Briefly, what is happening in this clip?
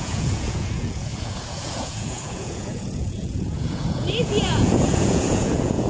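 Small waves breaking and washing up onto a sandy beach, with wind rumbling on the microphone.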